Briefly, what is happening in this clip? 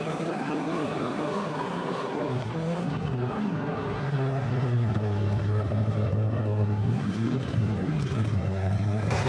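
Demolition derby cars' engines revving, their pitch repeatedly rising and falling as several cars accelerate and back off.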